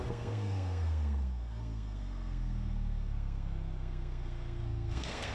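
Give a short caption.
Cadillac CT5's exhaust through a stainless Top Speed Pro-1 valved catback: the engine is revved a few times.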